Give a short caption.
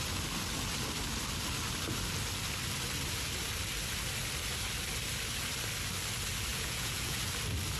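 Ground-level plaza fountain jets spraying and splashing onto wet cobblestones: a steady hiss of falling water.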